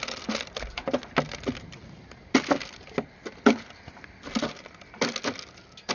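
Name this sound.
crunching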